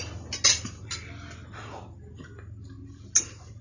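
Metal spoons clinking and scraping against plates during a meal: a handful of sharp clinks, the loudest about two-thirds of a second in and another near the end, with a steady low hum underneath.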